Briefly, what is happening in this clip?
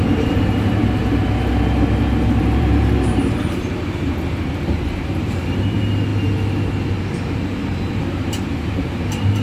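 Single-deck bus with a Voith automatic gearbox driving, heard from inside: engine running with the gearbox's loud whistling, rising and falling with speed.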